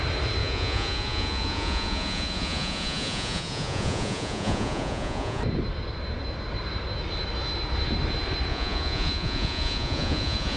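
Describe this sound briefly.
Boeing 747's four jet engines on low final approach.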